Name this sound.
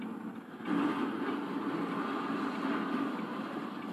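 vehicle interior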